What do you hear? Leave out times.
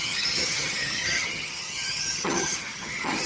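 Several electric radio-controlled stock cars racing together, their motor whines rising and falling as they speed up and slow down.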